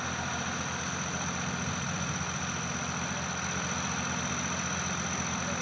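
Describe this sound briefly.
Diesel engines of a John Deere and a Farmtrac tractor running hard under load as they pull against each other in a tug-of-war. The engines make a steady, low drone, with a thin high whine above it.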